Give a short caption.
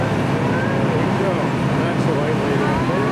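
A charter fishing boat's engines running steadily under way at speed, with the rush of wind and the churning wake all through; voices come faintly through the noise.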